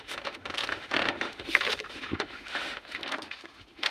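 Water sloshing and splashing against the hull of a small outrigger boat, in irregular surges with no engine running.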